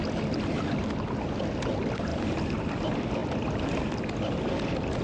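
Fishing kayak under way on calm water: a steady low hum with water moving along the hull, and a few faint ticks.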